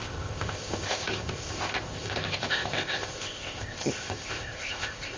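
Scattered small clicks and rustles of a cable being handled and pressed into a car liftgate's plastic trim, over a low steady hum.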